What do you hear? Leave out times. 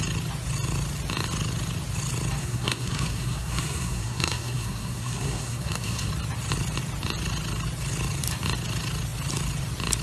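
A cat purring, faint and steady.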